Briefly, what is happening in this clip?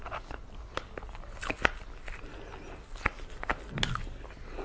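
Close-miked eating sounds of a soft purple cream dessert.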